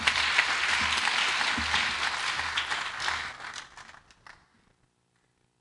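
Congregation applauding, a dense patter of many hands clapping that dies away about three and a half seconds in.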